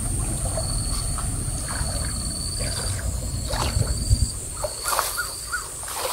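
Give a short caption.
Insects chirring in the evening: a steady high whine and a higher-pitched trill that breaks off and starts again. A few faint knocks come in the later half.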